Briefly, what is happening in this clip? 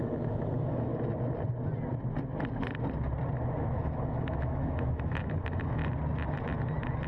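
Zierer Tivoli family coaster train running along its steel track: a steady rumble of wheels and rattling cars with scattered clicks and knocks, mixed with wind on the microphone.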